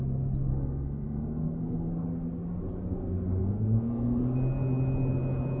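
Nissan car's engine and road noise heard from inside the cabin while driving at speed, the engine note steady and then climbing a little about halfway through as it pulls.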